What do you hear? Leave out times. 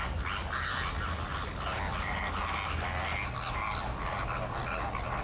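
A flock of greater flamingos calling.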